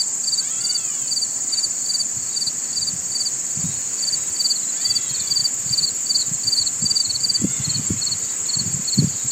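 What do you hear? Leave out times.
Insect chorus.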